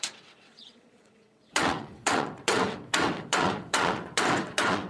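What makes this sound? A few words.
hammer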